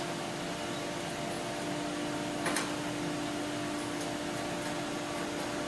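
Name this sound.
machine hum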